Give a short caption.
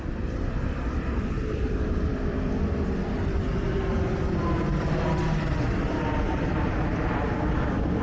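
An airplane passing overhead.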